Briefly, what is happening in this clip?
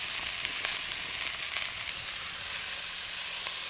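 Food frying in cast-iron cookware over a wood fire.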